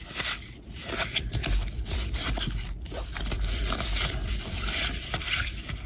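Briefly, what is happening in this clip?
Cardboard trading cards sliding and rubbing against each other as gloved hands thumb through a stack, a run of faint scrapes and flicks.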